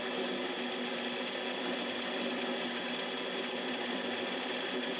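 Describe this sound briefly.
Harbor Freight 7x10 mini lathe running steadily with a chainsaw piston spinning in its chuck: a steady motor and gear hum with a high whine.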